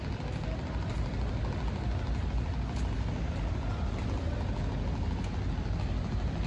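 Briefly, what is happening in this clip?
Wind buffeting the microphone: a steady, rumbling rush with no pauses.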